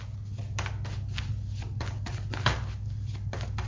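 Tarot cards being shuffled by hand: a run of quick, irregular card flicks and slaps over a steady low hum.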